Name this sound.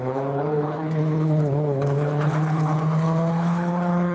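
rally car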